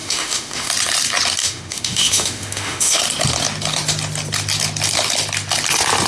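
Foil wrapper of a Panini Prizm football card pack crinkling and tearing as it is handled and ripped open, with louder crackles about three and five and a half seconds in.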